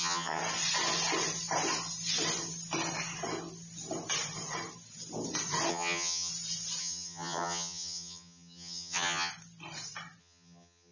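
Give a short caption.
A spatula scraping and stirring broken wheat as it fries in a nonstick wok, with many quick strokes against the pan over a steady hiss of frying.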